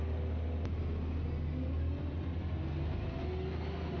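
Bus engine running, heard from inside the passenger cabin as a steady low drone, with a whine that rises in pitch as the bus picks up speed in the second half. A single sharp click about a second in.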